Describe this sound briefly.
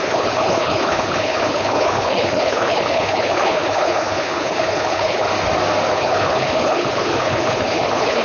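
Vacuum cleaner running steadily, its hose sucking at a down jacket and the loose down feathers around it.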